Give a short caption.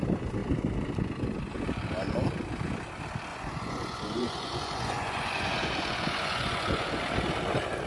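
Tractor engine running steadily as it pulls a disc plough through the soil.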